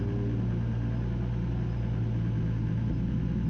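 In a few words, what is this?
car engine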